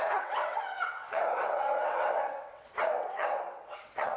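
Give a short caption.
A dog barking aggressively at another dog in a run of about nine loud, harsh, drawn-out barks at uneven intervals.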